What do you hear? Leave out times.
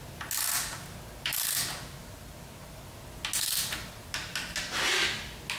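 Hand ratchet clicking in several short bursts, with pauses between them, as the bolts of a refitted automatic transmission pan are run down.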